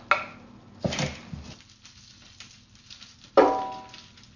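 A wooden spatula scraping roasted vegetables off a baking tray and knocking against a metal pot: three knocks, the loudest near the end, after which the pot rings briefly.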